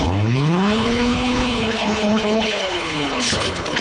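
Two-stroke chainsaw engine revving up hard, held at high speed with a slight wavering, then dropping back near the end. A sharp snap is heard about three and a half seconds in.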